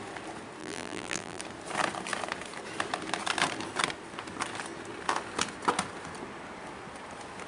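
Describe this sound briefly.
Irregular crinkling and crackling of plastic, coming in short clusters of sharp crackles.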